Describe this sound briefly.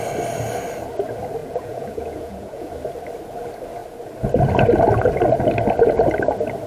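Scuba diver breathing through a regulator underwater.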